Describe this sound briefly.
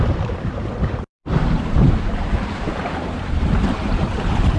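Wind buffeting the microphone and water rushing and splashing along the hull of a Scruffie 16 wooden sailing dinghy under way, steady with gusts.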